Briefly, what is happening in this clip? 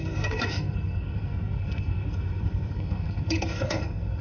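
Steel ladle scooping tea from a metal pot and clinking against it as the tea is poured through a strainer into bowls.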